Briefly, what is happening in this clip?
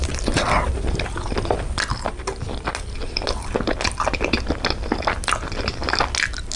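A person chewing and biting curried meat off the bone: irregular wet mouth clicks, smacks and crunches, one after another.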